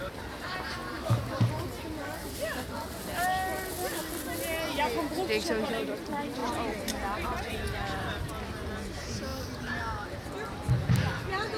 Binaural recording made on the bi-annual 'Home Made Marker' in the Zeehelden Quater of The Hague.